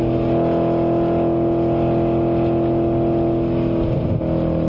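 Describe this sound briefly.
2008 Audi RS4's 4.2-litre V8 with a Milltek exhaust, heard from inside the cabin, pulling hard at high revs on track.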